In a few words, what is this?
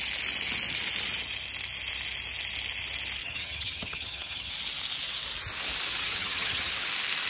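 water spray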